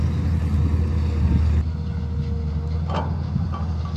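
Distant diesel engine of a loaded 8-ton dump truck driving away, a steady low rumble, with a few short higher sounds about three seconds in.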